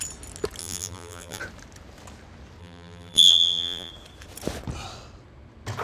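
A single bright metallic ding with a sharp attack about three and a half seconds in, ringing and fading over about a second. Before it come faint clicks and rustling, and a small knock follows it.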